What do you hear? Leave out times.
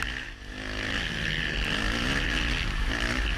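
KTM four-stroke single-cylinder dirt bike engine, heard from on the bike, revving up and down again and again as it is ridden hard through the gears, with clatter and scraping over rough ground.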